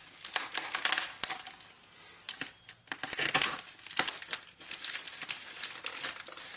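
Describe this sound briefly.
Black plastic bubble-wrap packaging bound in clear packing tape being pulled and torn open by hand: irregular crinkling and ripping of the plastic film, coming in bursts.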